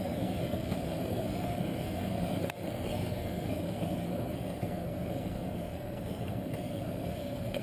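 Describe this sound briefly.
Steady rush of airflow around a Schweizer 1-34 glider's canopy, heard inside the cockpit in engineless gliding flight.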